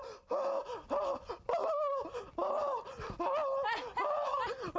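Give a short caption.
A man's voice whimpering in a nightmare.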